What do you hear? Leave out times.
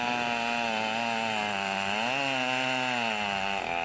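Husqvarna 572XP two-stroke chainsaw running near full throttle while cutting into a maple trunk. The engine pitch sags several times as the chain loads up in the wood and climbs back each time it frees.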